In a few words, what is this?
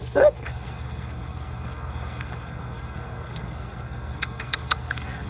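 dog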